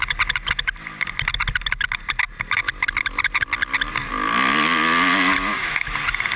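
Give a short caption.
Honda CRF250R single-cylinder four-stroke motocross engine under hard riding. It revs up and drops off again and again through gear changes and turns, with knocks over bumps.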